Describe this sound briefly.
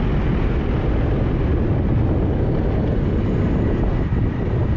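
Motorcycle on the move: a steady low rumble of engine and wind on the microphone.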